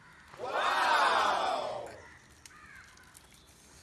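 A loud, drawn-out shout of voices, rising then falling in pitch, lasting about a second and a half.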